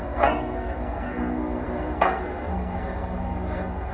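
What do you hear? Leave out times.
Small metal parts of a BMX's rear hub clinking and knocking as the axle nut and washer are taken off and the rear wheel is pulled from the frame: scattered sharp clicks and clinks over a steady low hum.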